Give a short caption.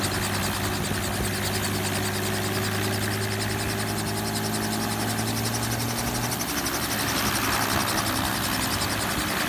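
Light two-bladed helicopter running on the ground with its rotor turning, a steady loud engine-and-rotor drone.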